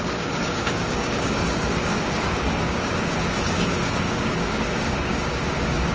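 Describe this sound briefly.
Wax crayon rubbed back and forth on paper to fill in an area with colour: a faint, steady scratching.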